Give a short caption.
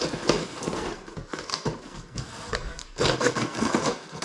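A blade slitting the packing tape on a large cardboard box: uneven scraping and crackling strokes of tape and cardboard.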